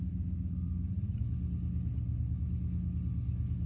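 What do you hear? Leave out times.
Pickup truck engine and road noise heard inside the cab while driving: a steady low rumble.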